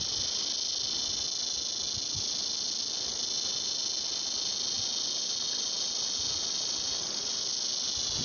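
Steady, high-pitched chorus of crickets trilling without a break.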